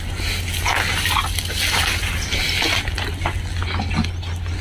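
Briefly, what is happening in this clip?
Short high-pitched chirps and squeaks from small animals.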